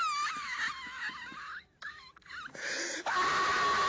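A girl's high-pitched, wavering squeal, a wail that rises and falls, then broken shorter cries. Near the end, a loud steady hissing buzz with one held tone takes over and cuts off suddenly, as if the audio has glitched.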